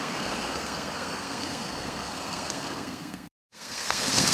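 Water rushing steadily down an artificial river chute that feeds a hydraulic ram pump. The sound cuts out for a moment about three and a half seconds in, then returns louder and hissier.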